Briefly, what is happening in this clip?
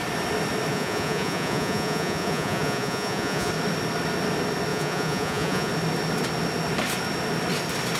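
Steady, loud machinery noise of a heat-treatment furnace line, with a faint high whine and occasional metallic clicks and clanks.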